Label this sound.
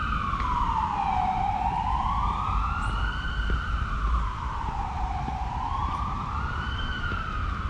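siren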